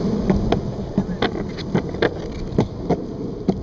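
Longboard wheels rolling over a concrete sidewalk: a steady rolling rumble broken by a run of sharp clacks as the wheels hit the seams between the slabs.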